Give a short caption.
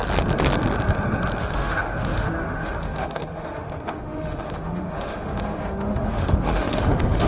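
Wind rushing over the microphone and road noise from a bicycle ride, a steady rumbling hiss.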